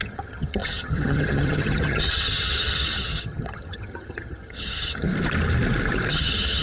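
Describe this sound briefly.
Scuba diver breathing through a regulator underwater.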